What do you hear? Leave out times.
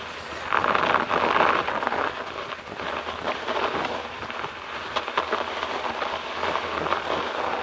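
Bicycle tyres rolling through snow on a rough track.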